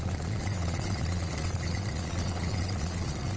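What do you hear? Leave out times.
Aircraft engine running steadily at low taxi power, a constant low drone heard from inside the cabin.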